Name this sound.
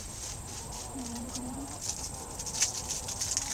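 handling objects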